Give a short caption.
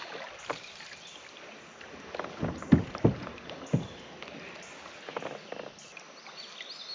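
Kayak paddle strokes swishing and splashing through the water.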